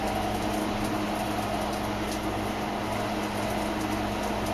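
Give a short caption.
Steady mechanical hum.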